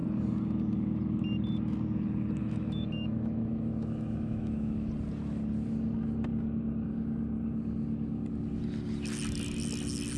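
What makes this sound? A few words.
boat motor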